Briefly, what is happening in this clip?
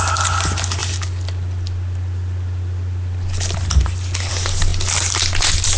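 Foil football-card pack wrapper crinkling and tearing as it is pulled open by hand, in two spells with a quieter pause between. A steady low hum runs underneath.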